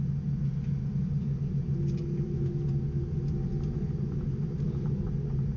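Steady low rumble of cabin noise inside a Boeing 787-9 airliner, with a few faint clicks.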